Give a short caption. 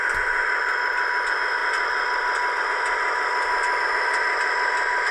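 Sound decoder in a Dapol OO gauge Class 59 model locomotive playing its recorded two-stroke diesel engine sound through the model's small speaker: a steady engine drone with a high whine over it, thin and without bass.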